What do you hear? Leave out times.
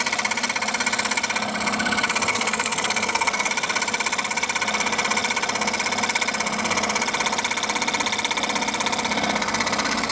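Electric scroll saw running steadily, its reciprocating blade cutting through a sheet of acrylic.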